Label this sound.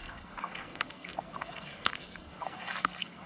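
footsteps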